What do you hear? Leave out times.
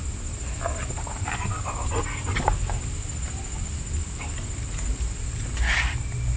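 Wind rumbling on the microphone, with scattered light clicks and knocks of metal tongs against an aluminium pot as liquid dye is stirred, and a steady high-pitched whine.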